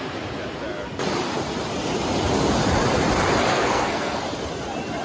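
Surf washing onto a sandy beach: a surge of breaking waves that builds for about two seconds and then falls away.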